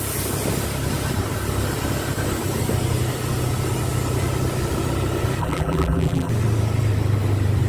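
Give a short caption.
Motorcycle engine running steadily while riding along a street, mixed with wind and road noise.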